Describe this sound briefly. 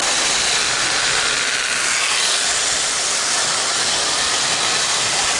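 Lionel 246 toy steam locomotive and its cars running laps on tubular three-rail track laid on a car's sheet-metal panel.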